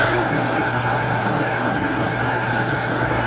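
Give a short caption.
A steady mechanical hum, a low drone with a higher whine over it.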